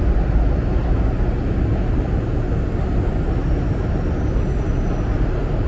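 Loud, steady rumble and hiss of a deep subway station, heard while riding a long escalator down, cutting in abruptly a moment in.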